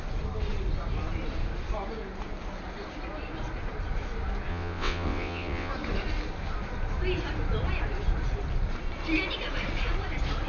Huangpu District, Shanghai - Walking through the old house
Walking in the roadway in the community, Old area is about to be demolished, Walking in the narrow old residential shuttle, Binaural recording, Zoom H6+ Soundman OKM II